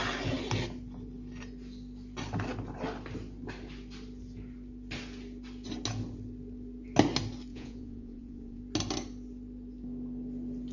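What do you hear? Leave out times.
Metal spoon clinking and scraping against a large aluminium pot while milk is stirred as it curdles, in a few scattered knocks over a steady low hum.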